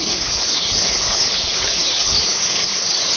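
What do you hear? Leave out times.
Hot oil sizzling steadily in a cast-iron pot as breaded fish fillets deep-fry.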